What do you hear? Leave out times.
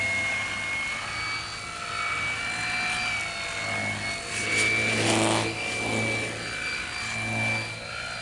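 Electric whine of a foam RC airplane's BM2410-12 brushless outrunner motor and 12x6 propeller in flight, its pitch rising and falling as the throttle changes.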